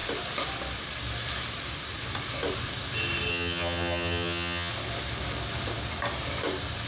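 Chopped carrots and French beans sizzling in oil in a nonstick wok while being stirred with a spatula, with a few short scrapes of the spatula against the pan.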